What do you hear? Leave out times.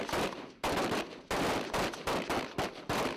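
Rifle fire from several shooters on a firing line.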